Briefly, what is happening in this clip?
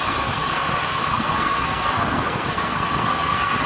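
Motor scooter on the move: its small engine runs steadily under wind and road noise, with a steady high whine throughout.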